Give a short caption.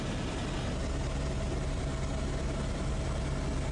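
Helicopter engine and rotor running steadily in cruise flight, a loud constant drone heard from inside the cabin.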